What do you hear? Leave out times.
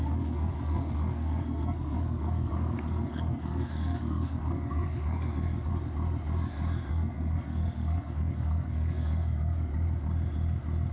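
Inboard engine of a wooden Venetian-style water-taxi launch running slowly past with a steady, pulsing exhaust beat, held back at low throttle though it sounds able to go much faster.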